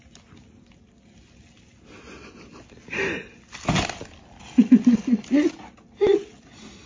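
A person's breathy, wheezing laughter. A couple of sharp breaths come about two and a half and three and a half seconds in, then a quick run of laughing pulses near five seconds and one more shortly after.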